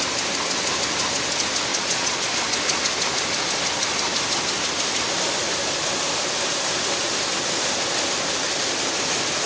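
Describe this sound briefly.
Several Picanol GTX rapier looms running together at production speed, around 370 rpm, making a loud, steady, dense mechanical clatter with no let-up.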